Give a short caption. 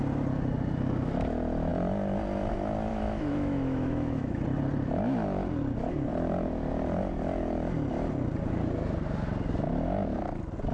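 Yamaha WR450F dirt bike's single-cylinder four-stroke engine being ridden hard, its pitch repeatedly climbing and falling with the throttle and gear changes.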